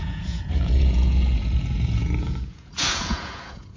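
Horror film soundtrack: a low rumbling drone, then about three seconds in a sudden loud dog snarl as a wild dog lunges in a jump scare, fading quickly.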